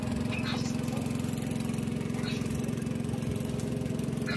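An engine running steadily at one constant low speed, an even drone. A few faint brief noises sit over it.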